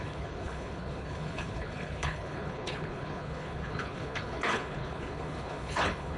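A cat jumping up at an interior door and hanging on its lever handle: a few light knocks, then two sharp clacks of the handle and latch about a second and a half apart as the door is pulled open. A steady low hum runs underneath.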